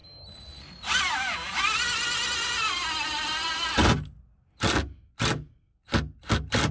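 Cordless drill boring a pilot hole through plywood into a wooden leg so the screw won't split the wood: the motor whine dips in pitch as the bit bites, then holds steady for about three seconds and stops sharply. Several short sharp sounds follow.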